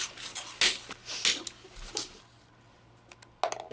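A few sharp slaps and clicks in a small room, loudest about one second and one and a half seconds in, then a quick cluster of clicks near the end.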